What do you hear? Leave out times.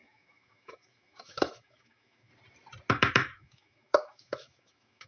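Wooden spoon scooping cooked rice from one pot and dropping it into a stainless steel pot: scattered scrapes and knocks of wood on metal.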